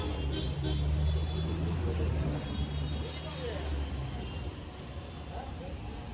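Street noise: a motor vehicle engine runs close by with a steady low hum, then fades over the last couple of seconds, with voices in the background.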